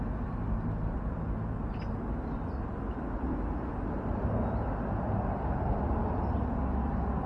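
Steady low outdoor background rumble, with a few faint short bird chirps about one and a half seconds in.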